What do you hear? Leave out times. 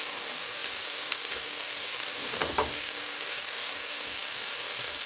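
Chopped onion, bell pepper and tomato sizzling in oil in a pan, with occasional sharp clicks and scrapes of tongs against the pan.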